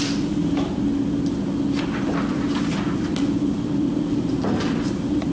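Sheets of drawing paper being swapped and set down on a projector, a few scattered rustles and light taps over a steady low hum.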